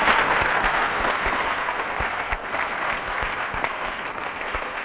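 A live audience applauding, a dense patter of many hands clapping, loudest at the start and slowly tapering off.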